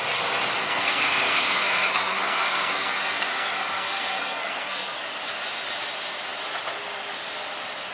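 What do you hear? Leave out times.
Kintetsu electric commuter train running past at speed.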